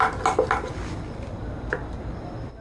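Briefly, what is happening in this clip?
Wooden spatula stirring thick sauce in a ceramic bowl, scraping and knocking irregularly against the bowl's sides, over a steady low hum.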